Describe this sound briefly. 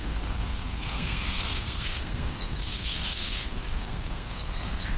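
Water hissing from a garden hose spray nozzle onto strawberry plants and soil in a raised bed, the hiss swelling and fading as the spray is swept. A few faint bird chirps in the background.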